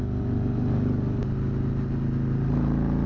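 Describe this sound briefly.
Harley-Davidson Electra Glide's Milwaukee-Eight V-twin under way, its pitch climbing in steps through the gears with drops at each shift.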